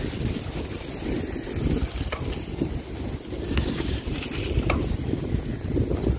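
Firefox Rapid 21 bicycle rolling over a rough dirt path, its tyres crunching and frame rattling, under wind buffeting the microphone. Two sharp ticks come a couple of seconds apart.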